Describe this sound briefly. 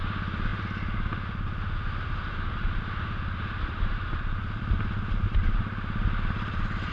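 Royal Enfield 500cc single-cylinder motorcycle engine running steadily while riding, heard through a camera mounted on the bike, with clatter and knocks from a rough brick and dirt road.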